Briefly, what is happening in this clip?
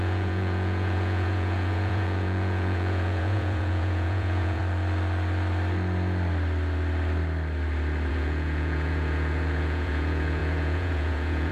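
Evolution 7-77 seven-cylinder radial petrol engine of a large RC Ag-Cat running in flight, heard close from an onboard camera.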